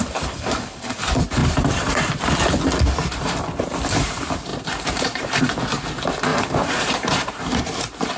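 Irregular light knocks, taps and rustling as household items and their cardboard packaging are handled and unpacked.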